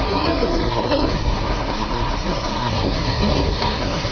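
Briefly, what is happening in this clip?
Iyotetsu streetcar running, heard from inside the car: a steady rumble of wheels on rail.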